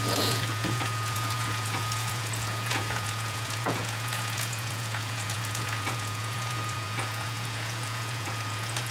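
Chapli kabab patty frying in shallow oil on a flat iron tawa: a steady sizzle with scattered small pops and crackles, over a steady low hum.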